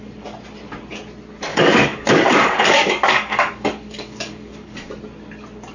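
A dog pushing a refrigerator's door water-and-ice dispenser with its muzzle: a burst of clattering and knocks about two seconds in that lasts a second or two, then a few faint scattered clicks.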